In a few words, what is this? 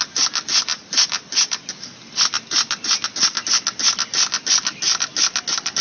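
spray bottle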